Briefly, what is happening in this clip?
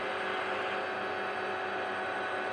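Centre lathe running, with a twist drill in a tailstock Jacobs chuck being wound into the spinning metal workpiece and cutting swarf.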